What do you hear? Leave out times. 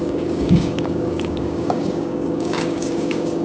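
A ceramic knife slicing raw chicken breast on a plastic cutting board, with a few faint, scattered taps of the blade on the board. Under it a microwave oven runs with a steady hum.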